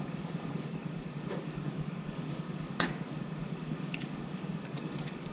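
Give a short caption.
Small metal clicks and scrapes from a pick working the locking nut and washer loose inside a Ford F150's front wheel hub.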